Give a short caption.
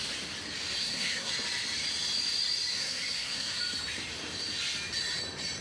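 Freight cars of a mixed manifest train rolling past close by: a steady rumble and clatter of steel wheels on rail, with high wheel squeal coming and going.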